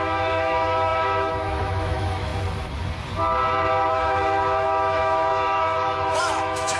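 Train horn sounding two long held blasts, the second starting about three seconds in, over the low rumble of a moving train.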